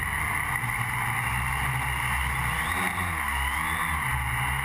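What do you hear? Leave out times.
Motors and propellers of a MikroKopter Quad XL quadcopter, heard from the GoPro on board, running with a steady loud drone.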